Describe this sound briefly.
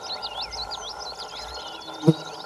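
Marsh ambience: various small birds singing with scattered chirps, trills and whistles over a steady background drone.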